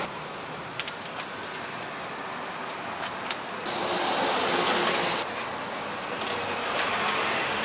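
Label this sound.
knife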